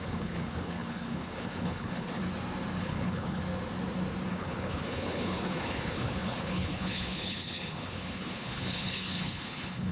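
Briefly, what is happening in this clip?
Diesel multiple-unit trains at a platform.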